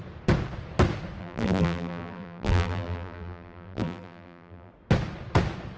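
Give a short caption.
Daytime fireworks display.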